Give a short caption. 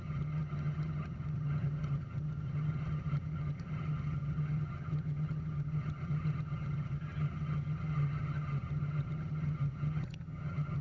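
Steady low rumble of wind and road noise on a handlebar-mounted camera on a road bicycle riding along at speed.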